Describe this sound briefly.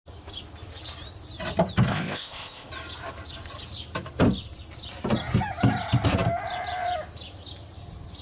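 Chickens clucking.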